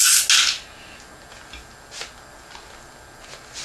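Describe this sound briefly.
A small blade slitting the seal on a cardboard smartphone box: a few light clicks.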